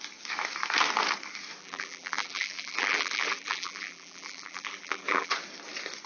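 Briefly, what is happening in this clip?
Soaked glitter soap bar being crushed and squished into foam between bare hands, giving a dense run of small crackles.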